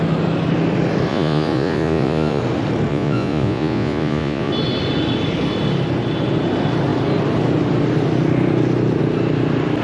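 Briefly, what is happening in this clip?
Street traffic heard from a moving motorbike: a steady mix of motorbike and car engines and road noise.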